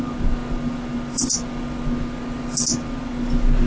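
Computer mouse clicking three times, about a second and a half apart, each click a quick press-and-release pair, faint over a low steady hum.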